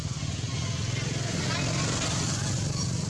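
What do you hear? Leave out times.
A motor engine running with a steady low hum.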